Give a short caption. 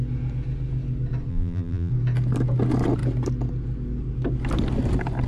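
Hand tools scraping and clinking against the steering damper's mounting hardware.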